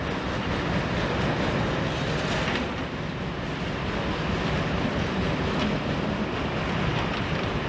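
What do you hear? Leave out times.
Tracked hydraulic excavators working a demolition site: a continuous engine rumble mixed with rattling and clattering from the machines and rubble.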